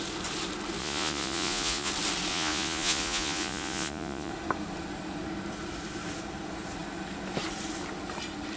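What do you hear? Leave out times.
Working sounds at a market fried-chicken stall: a steady low hum with scattered clinks and knocks.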